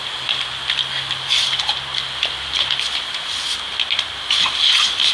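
Garden sprinkler jet hissing and water pattering on wet brick paving, broken by irregular short splashes and clicks as a dog snaps and paws at the spray.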